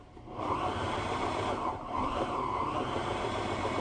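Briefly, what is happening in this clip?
Portable sewing machine running, stitching a pleat line through upholstery fabric backed with 1/4-inch scrim.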